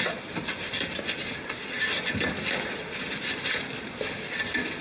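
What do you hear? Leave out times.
Irregular metallic clicks and clinks of a wrench and steel plugs being worked loose from a rear differential housing, with a few sharper knocks standing out.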